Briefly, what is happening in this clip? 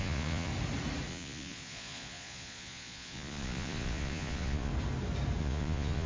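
Street noise after rain.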